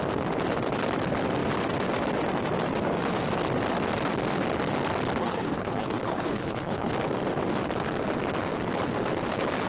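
Storm wind buffeting the microphone over the steady noise of heavy surf breaking on a rocky shore.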